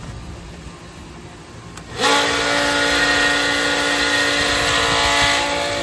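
Motor and fuel pump of a kidney-loop filter cart switched on about two seconds in, then running with a steady hum, pumping diesel through a water-absorbing filter.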